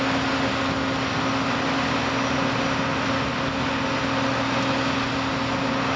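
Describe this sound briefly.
John Deere 5830 self-propelled forage harvester running under load while chopping maize, with a tractor engine running alongside: a steady, dense engine and machine noise.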